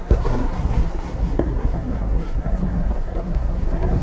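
Subaru Outback Wilderness climbing a steep, rocky dirt hill: a dense low rumble with scattered knocks, mixed with wind buffeting the microphone.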